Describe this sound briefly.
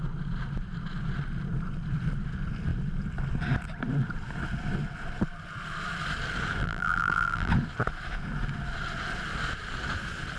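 Strong wind buffeting the action-camera microphone, a steady low rumble, over the rush of choppy water under a kiteboard as it planes.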